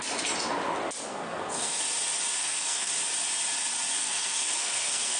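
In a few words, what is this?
air hose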